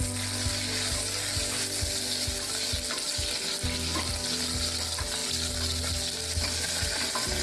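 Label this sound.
frying food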